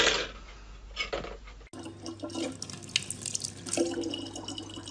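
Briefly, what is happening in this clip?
Steel food bowls scraping and clattering on a wooden floor in short, irregular bursts.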